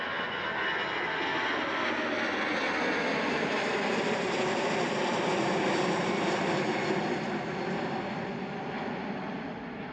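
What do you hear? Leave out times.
Four-engined Airbus A340-300 at takeoff power, its CFM56 jet engines passing close overhead as it climbs out.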